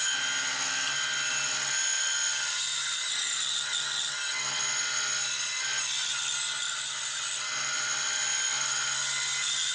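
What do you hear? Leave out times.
Benchtop band saw running steadily, its blade cutting curves in a hardwood board.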